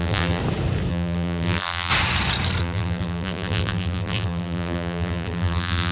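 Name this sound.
steam vent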